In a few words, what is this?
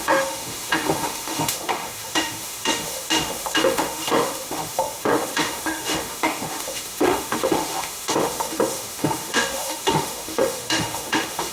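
stirring pan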